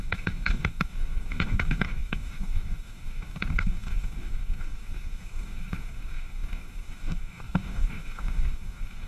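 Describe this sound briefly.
Mountain bike jolting over a rough grassy singletrack.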